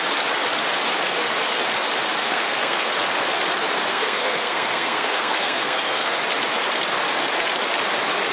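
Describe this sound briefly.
Heavy rain falling on a corrugated metal roof and pouring off its edge in a sheet of runoff: a loud, steady hiss.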